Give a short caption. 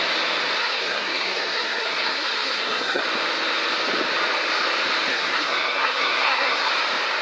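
Boeing 787-8 Dreamliner's twin turbofan engines running at taxi power as the airliner turns onto the runway.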